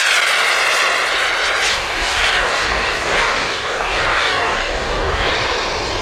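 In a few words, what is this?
model jet turbine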